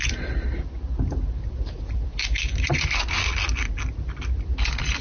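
Brass compression coupling for multilayer pipe being handled and its nut threaded on: light metallic clinks and rattles, thickest about two and a half seconds in, with a single sharp click near the end.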